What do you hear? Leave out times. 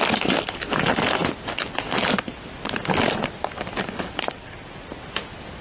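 Plastic-film packet of Peanut M&M's crinkled close to the microphone.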